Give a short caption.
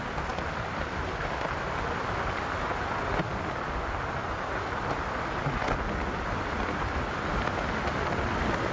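Steady rumbling wind and road noise from a vehicle driving at speed, the airflow buffeting the microphone.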